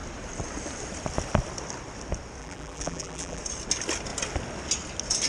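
Shallow surf water sloshing and splashing around a wader's legs, with a few light knocks along the way.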